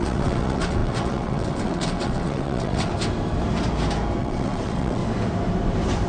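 Large corrugated-board printing machine and its belt-and-roller conveyor running steadily: a loud, even low rumble with frequent sharp clacks at an uneven pace as printed cardboard sheets are fed out.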